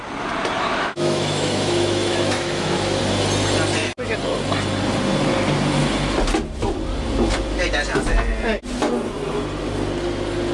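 Nunobiki ropeway gondola and its station machinery running with a steady low hum, broken by abrupt cuts between short clips. People's voices are heard briefly past the middle.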